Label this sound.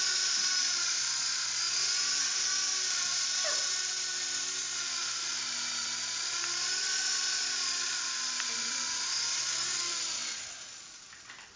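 toy helicopter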